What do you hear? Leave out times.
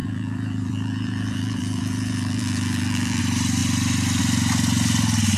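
Quad bike (ATV) engine running as it drives across grass, growing louder as it approaches.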